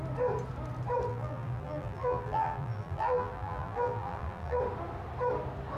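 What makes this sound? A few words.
dog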